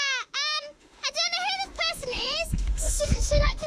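A young child's high-pitched voice in a run of short cries and squeals that glide up and down in pitch, with a low rumble underneath from about one and a half seconds in.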